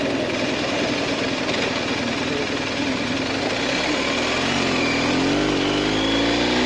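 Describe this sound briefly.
BMW GS Adventure motorcycle engine running on the move, with wind rush.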